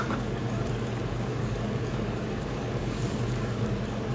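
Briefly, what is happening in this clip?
Shrimp stock sizzling and simmering in a frying pan of squid and shrimp as it is stirred with a plastic spoon.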